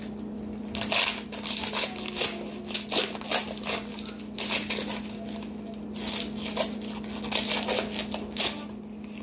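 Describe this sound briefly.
Paper wrappers of ice cream sandwiches being torn open and crinkled by hand, in irregular clusters of crackling and rustling, over a steady low hum.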